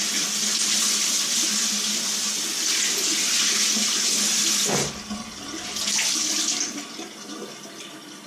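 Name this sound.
water tap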